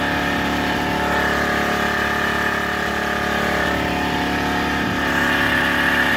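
Small inboard engine of a vintage wooden motor boat running steadily under way, an even drone with many overtones that dips slightly about two and a half seconds in and picks up again near the end.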